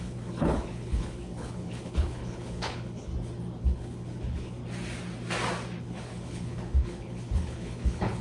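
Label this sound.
water tap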